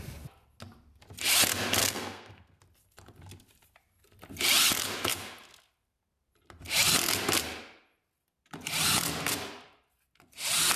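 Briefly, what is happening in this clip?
A handheld power driver runs the front differential case bolts in with short squeezes of the trigger.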